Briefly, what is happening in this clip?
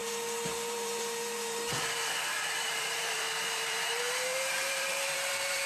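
Starmix shop vacuum switched on: its motor spins up quickly and runs with a steady whine.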